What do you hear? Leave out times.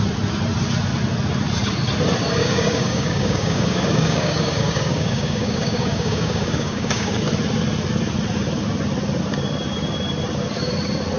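Road traffic.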